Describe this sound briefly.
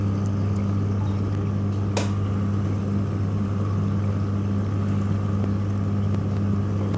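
Steady low hum of aquarium pumps and filtration with a faint watery wash.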